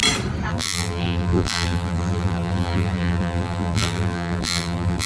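Metal spatula clinking and scraping against a stainless steel wok while stir-frying celery with shredded chicken: six sharp strikes in two groups of three.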